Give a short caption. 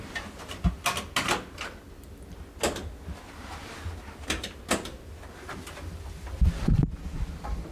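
Sharp clicks and knocks from people moving about a small hotel room and handling things.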